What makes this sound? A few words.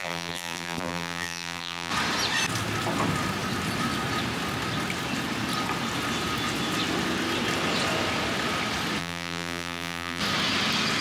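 squirrel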